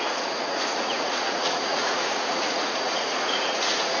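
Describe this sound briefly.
Outdoor ambience: insects calling steadily in several high, even tones over a steady wash of background noise, with a few faint short chirps.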